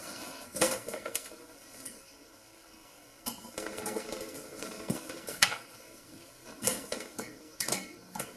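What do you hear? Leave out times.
Cut vegetable pieces dropped and pushed by hand into a large 5-litre glass jar: irregular knocks and clinks against the glass.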